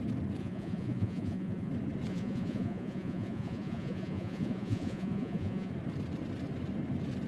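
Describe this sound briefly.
Heavy truck's diesel engine and road noise while driving, a steady low drone that holds at a constant level.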